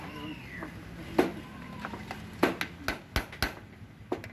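Sharp, irregular taps and knocks from a hand tool working the mounting bolts in a car's roof-rail channel. The taps come closer together in the second half. A faint voice is heard in the first second.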